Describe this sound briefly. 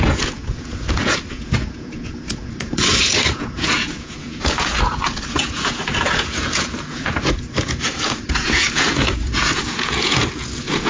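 Cardboard shipping box being opened by hand: a hobby knife scraping and cutting through packing tape, with cardboard rubbing and tearing and irregular knocks as the box is turned over. The scrapes come in uneven bursts.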